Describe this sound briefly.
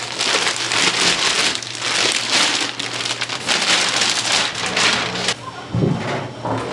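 Fish cake production machinery running: irregular crackling and clicking over a steady low motor hum.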